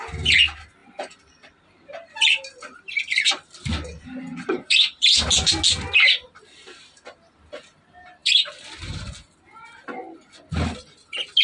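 Budgerigars giving short, sharp chirps, single calls spaced a few seconds apart and a quick run of about six near the middle, with low thumps alongside some of the calls.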